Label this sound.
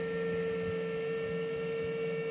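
incubator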